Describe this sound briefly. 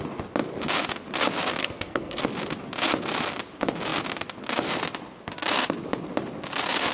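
Aerial fireworks display.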